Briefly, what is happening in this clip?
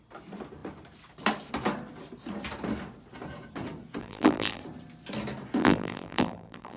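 Clicks, knocks and plastic rattling as screws are worked out with a screwdriver and a Samsung front-loader's plastic detergent dispenser unit is pulled back in its metal top frame.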